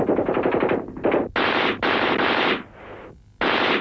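Machine-gun fire in several bursts of rapid shots. The first burst lasts about a second, followed by shorter bursts, one fainter, with brief pauses between them.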